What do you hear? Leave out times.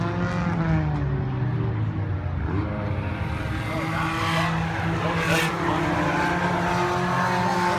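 Several Thunderstock-class stock cars racing on a dirt oval, their engines running hard together, each engine's pitch rising and falling as the cars accelerate and lift around the track.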